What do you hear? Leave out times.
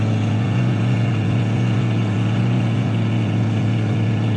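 Portable fire pump engine running hard at high revs.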